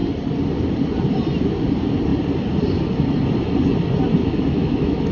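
Steady low rumble of an Airbus A320 in flight, engine and airflow noise heard inside the passenger cabin over the wing.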